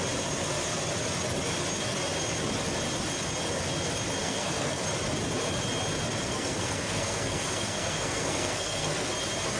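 Steady whine and rush of a parked ATR 72-600 turboprop's engine running on the apron, with a thin high tone held throughout. A crowd's chatter sits underneath.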